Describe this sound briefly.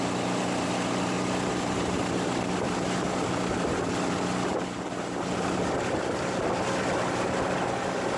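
Engine of a rigid inflatable boat running steadily under way, a continuous drone, with water rushing past the hull and wind on the microphone.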